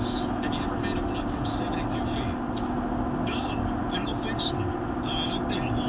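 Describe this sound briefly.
Steady road and wind noise inside a car cruising at about 75 mph on a freeway, with a constant low drone under it.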